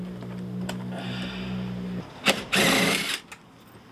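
A power seat's electric motor runs steadily as it drives the seat forward on its tracks, and stops about two seconds in. About half a second later there is a short, louder burst from a cordless driver on a seat bolt.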